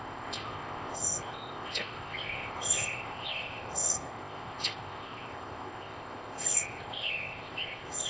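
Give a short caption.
Mockingbird singing a string of short, varied chirping phrases.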